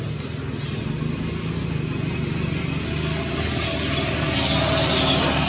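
Steady low background rumble with a hiss over it, getting a little louder in the second half.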